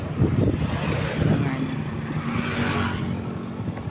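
Motorcycle engine running at low road speed, a steady hum that settles a little lower in pitch in the second half as the bike slows.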